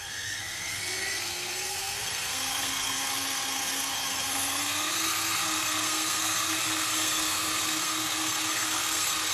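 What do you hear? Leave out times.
Electric motor and drivetrain of an Align T-REX 700E DFC RC helicopter spinning up with no blades fitted.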